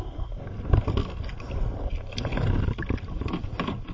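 Water sloshing and splashing against a fishing kayak, with scattered knocks and scrapes on the hull, as a hooked fish is brought up alongside.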